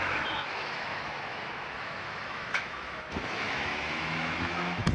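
Steady rush of passing street traffic, with a couple of sharp clicks a little under three seconds in and a short loud knock near the end.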